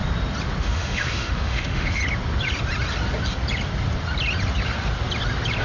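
Budgerigars chirping in short, scattered calls that start about a second in, over a steady low background rumble.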